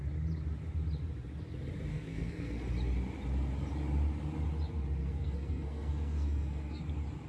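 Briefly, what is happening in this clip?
Outdoor city-park ambience: a loud, steady low rumble throughout.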